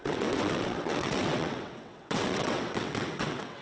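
Two loud bangs about two seconds apart, each trailing off slowly in a long echo, from crowd-control munitions fired at street protesters amid tear gas.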